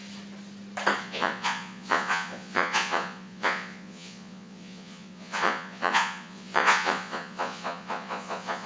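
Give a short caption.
Table tennis rally: a celluloid-type ping-pong ball clicking sharply off paddles and the tabletop in quick runs of hits with short pauses between rallies.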